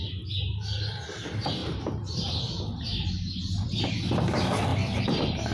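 Birds chirping in the background, with a few light clicks about three and a half to four and a half seconds in. The switched-on amplified speaker itself gives out no sound, which is its fault.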